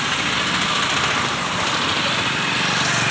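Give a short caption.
Street traffic: motor vehicles passing.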